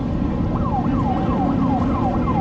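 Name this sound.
siren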